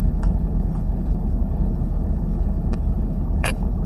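Steady low rumble of a car's cabin while driving: road and engine noise, with a few faint scattered ticks.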